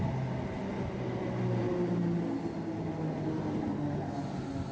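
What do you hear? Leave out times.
Abellio Greater Anglia electric multiple unit running into the platform, growing louder as it comes alongside. Its motor whine falls slowly in pitch as it slows.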